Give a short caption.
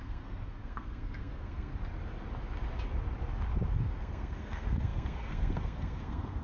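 Wind buffeting the camera microphone.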